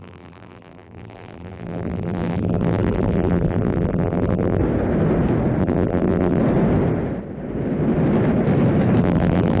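Rocket engines at liftoff: a deep, loud noise that swells about one and a half seconds in and stays loud. It dips briefly near the end and then builds again.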